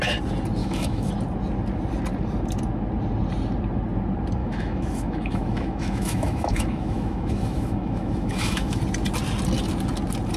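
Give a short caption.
Steady low running hum of a parked car, heard from inside the cabin.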